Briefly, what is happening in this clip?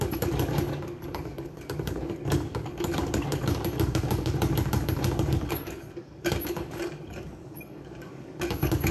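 Speed bag being punched in fast runs, rattling against its wooden rebound platform in a rapid drumming rhythm.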